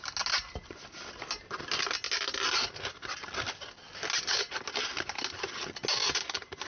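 Utility knife slicing through a 10-inch woofer's fabric spider and paper cone, and the cone tearing as it is ripped away from the voice coil. There are about five separate scraping, tearing bursts with short pauses between them.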